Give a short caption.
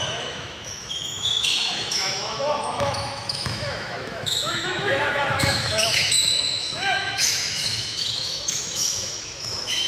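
A basketball game on a hardwood court: the ball bouncing on the floor at intervals, with players' indistinct calls and voices, all echoing in a large gym.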